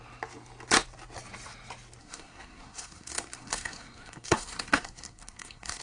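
Baseball card pack wrappers being torn open and crinkled, with scattered crackling and rustling. There is a sharp snap about a second in and two more a little past halfway.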